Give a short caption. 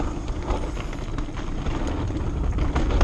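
Santa Cruz Nomad mountain bike riding fast down a dirt singletrack.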